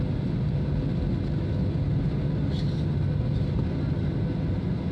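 Cabin noise inside a flydubai Boeing 737 taxiing: the jet engines running at low taxi power as a steady low rumble, with a faint steady hum above it.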